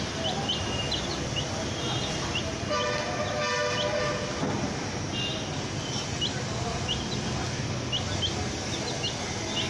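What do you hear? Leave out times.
Young chicks peeping.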